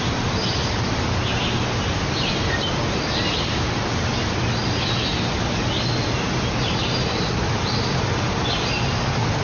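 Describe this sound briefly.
Outdoor birdsong: many short, high chirps and calls from birds in the trees, scattered all through, over a steady background hum of environmental noise.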